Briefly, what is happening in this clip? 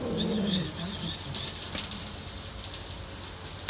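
Stray tabby cats in a territorial standoff.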